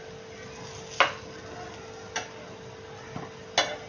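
Metal spatula clicking and scraping against a non-stick tawa as it works an egg-and-gram-flour batter sheet, three sharp clicks a little over a second apart, over a faint sizzle and a steady hum.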